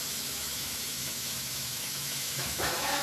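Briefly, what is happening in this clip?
Steady hiss of a kitchen tap running into a steel sink while dishes are washed.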